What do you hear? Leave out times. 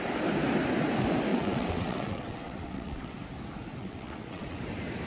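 High surf breaking on a beach.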